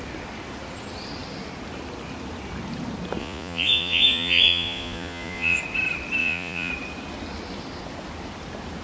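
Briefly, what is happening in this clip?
Common blackbird calling in four bursts of short, sharp notes in quick series.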